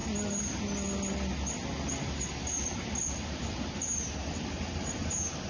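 Short, high-pitched chirps repeating about two to three times a second, an animal calling from the riverside trees, over a steady low rumble.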